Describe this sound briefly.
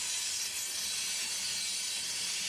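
A string of loaded coal cars rolling steadily past on curved track: a continuous rush of wheels on rail, with thin high squeals from the wheels working the curve.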